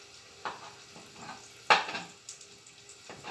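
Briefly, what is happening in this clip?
Onions frying in a pan with a soft, steady sizzle.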